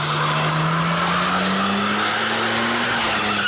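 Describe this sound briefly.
BMW E30 doing a burnout: the engine is held at high revs while the rear tyres spin and screech on the tarmac.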